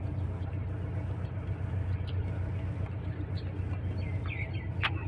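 Steady low drone of an idling engine, with a few faint chirps about four seconds in and a couple of short clicks near the end.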